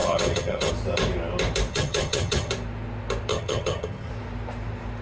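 A metal coil whisk clicking against the sides of a pot as eggs are stirred, in rapid, irregular taps that stop about four seconds in.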